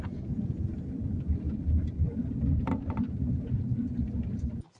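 Van driving along a paved highway: a dense, low road-and-engine rumble that cuts off abruptly near the end.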